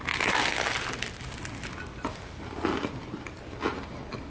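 A bite into a carne asada torta on a toasted, crusty bread roll: the crust crackles and crunches about half a second in, followed by a few quieter chewing sounds.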